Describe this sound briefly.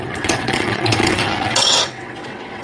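Two glass marbles rolling around a plywood spiral marble-run track: a steady rolling rumble dotted with sharp clicks and clacks as they knock against the wooden walls and each other.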